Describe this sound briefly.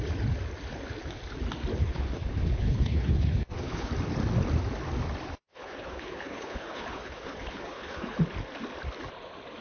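Shallow mountain stream rushing over stones, a steady noise of running water.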